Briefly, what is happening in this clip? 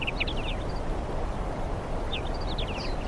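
Small songbirds calling: many short, high chirps and call notes in quick clusters, over a steady low background rush.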